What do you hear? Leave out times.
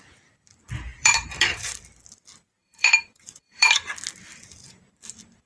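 Metal spoon clinking and scraping against a glass bowl while mixing emmer flour and sourdough starter into dough.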